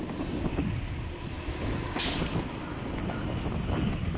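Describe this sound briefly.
Electric skateboard wheels rumbling steadily over city pavement, with wind on the microphone and street traffic around.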